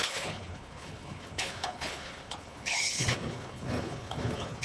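A hand tool working at a steel door hinge's screws, giving a few sharp clicks and a short, louder scraping noise about three seconds in.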